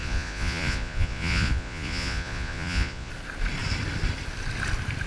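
Wind buffeting the microphone, with irregular small splashes of shallow water at the shoreline.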